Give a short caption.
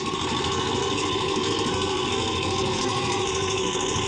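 An engine running steadily: a constant, even drone.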